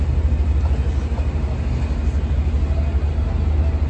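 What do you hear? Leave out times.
Steady low rumble under a busy outdoor city hum, with no distinct events.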